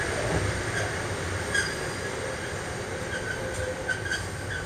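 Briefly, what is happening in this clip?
Kotoden Nagao Line electric train rolling slowly into the station, heard from the front cab.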